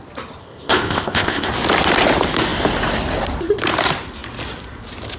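Rustling and crinkling of a mailer envelope as a rolled sweater is pulled out of it. It starts about half a second in and lasts about three seconds, with a few faint rustles of fabric after.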